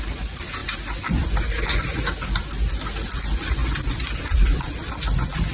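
Guinea pigs munching shredded carrot and lettuce: faint, irregular crunching and small crisp clicks of chewing.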